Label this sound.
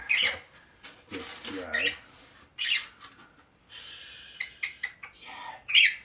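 lovebird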